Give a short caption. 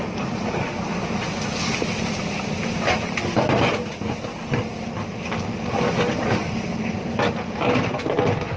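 JCB backhoe loader's diesel engine running steadily under load while its backhoe bucket digs into a stony hillside, with repeated sharp cracks and clatters of rock breaking and tumbling.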